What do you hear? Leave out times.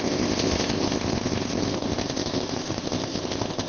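Cison FL4-175 miniature 17.5cc four-cylinder flathead engine running at a steady low idle, with its carburettor and ignition tuned in.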